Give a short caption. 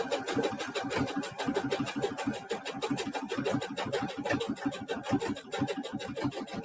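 SINGER Heavy Duty 6800C sewing machine stitching steadily, a fast, even run of needle strokes.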